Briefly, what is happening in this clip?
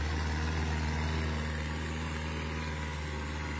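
Farmtrac tractor's diesel engine running steadily and loud under load, pulling a trailer heavily loaded with sugarcane.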